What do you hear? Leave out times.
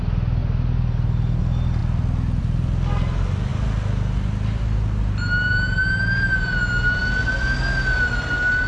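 Steady low rumble of inline-skate wheels rolling on pavement amid street traffic.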